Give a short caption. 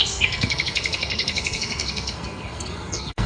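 Several songbirds singing in woodland: many short high chirps and rapid trills.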